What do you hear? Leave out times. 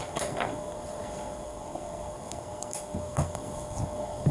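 K'nex plastic rods and connectors clicking as they are handled and snapped together: scattered sharp, irregular clicks.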